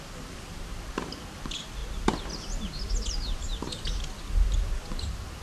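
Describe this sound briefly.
Tennis ball being hit back and forth in a rally on a hard court.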